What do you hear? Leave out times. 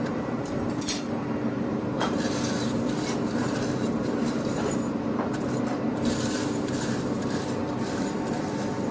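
Iron bars and tongs clinking and scraping against each other on a coal forge hearth in irregular short spells, over a steady hum from the forge's air blower.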